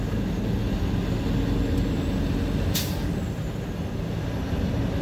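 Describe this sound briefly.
Heavy truck's engine running steadily as it drives.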